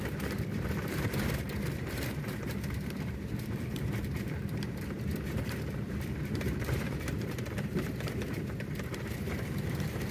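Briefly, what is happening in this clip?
Car driving on a dirt road, heard from inside the cabin: a steady engine and road rumble with faint ticks from the rough surface.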